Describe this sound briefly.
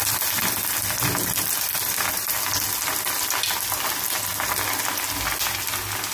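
Breadcrumb-coated paneer fingers sizzling in hot oil in a frying pan.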